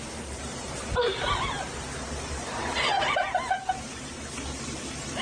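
A person laughing in short bursts: once about a second in, then a longer run of laughs around two and a half to three and a half seconds in, and briefly again near the end, over a steady background hiss.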